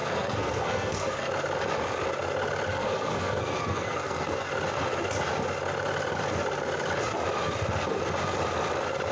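Two Beyblade Burst spinning tops whirring and scraping steadily across a clear plastic stadium floor, with a few faint clicks.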